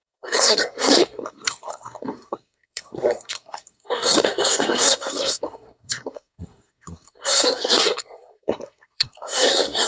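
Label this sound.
chewing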